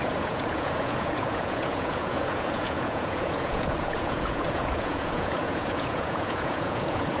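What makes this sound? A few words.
stream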